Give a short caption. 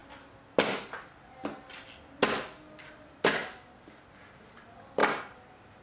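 Clear plastic container cracking and crunching under the sole of a hard shoe, stepped on again and again.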